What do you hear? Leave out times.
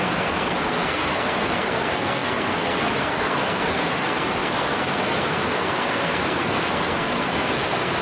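A low river waterfall pouring over rocks, a steady, even rush of water.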